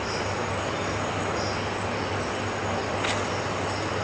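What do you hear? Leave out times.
Insects chirping in the background.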